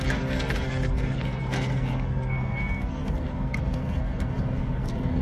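Steady low hum of a car engine idling, heard from inside the cabin, with scattered clicks and rustles as food and wrappers are handled. A brief high tone sounds about two and a half seconds in.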